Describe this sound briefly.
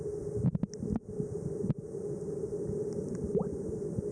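Underwater ambience heard through a camera housing.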